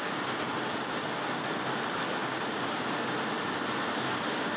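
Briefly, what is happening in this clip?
CNC lathe turning a large steel roll, the spindle running and the tool cutting the steel. The sound is a loud, steady machine noise with a strong high-pitched edge.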